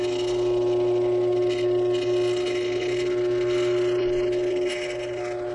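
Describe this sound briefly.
Drill press running with a steady motor hum while drilling holes through an aluminium antenna-boom tube.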